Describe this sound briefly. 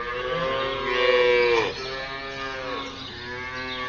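Cattle mooing in long, drawn-out calls.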